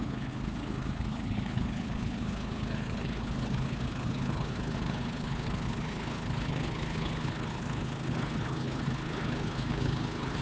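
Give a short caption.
Generator-driven, air-assisted fog cannon on a dust-suppression truck running.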